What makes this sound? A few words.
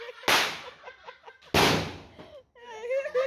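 firecracker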